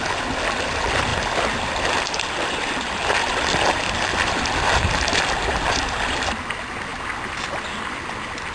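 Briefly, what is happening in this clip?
Shallow creek running over rocks, an even rushing hiss.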